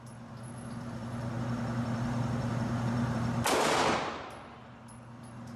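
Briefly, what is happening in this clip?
Seven single shots from a semi-automatic handgun on an indoor range.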